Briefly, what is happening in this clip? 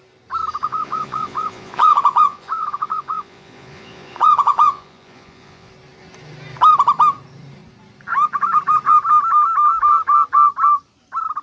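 Zebra dove (perkutut) calling.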